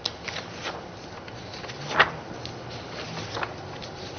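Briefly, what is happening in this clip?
Dead air in a TV news studio: quiet room tone with scattered soft clicks and paper rustles from the anchor handling his pen and script pages at the desk.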